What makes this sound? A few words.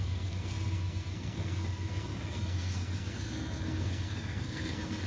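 freight train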